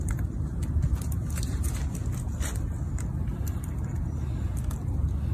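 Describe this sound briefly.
Steady low outdoor rumble, with faint sharp clicks scattered through it.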